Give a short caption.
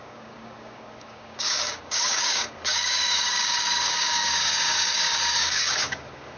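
Cordless electric screwdriver with a P1 bit driving a small number-four screw.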